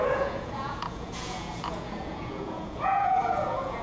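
A dog barking twice, a short high call at the start and another about three seconds later, with a couple of sharp clicks in between.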